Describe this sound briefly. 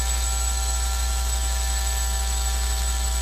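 Steady electrical hum and hiss: a strong low mains hum under a fixed set of thin whining tones, unchanging throughout.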